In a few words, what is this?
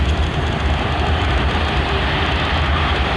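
jet engine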